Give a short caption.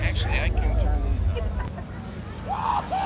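Chevrolet Corvette V8 idling with a steady low hum.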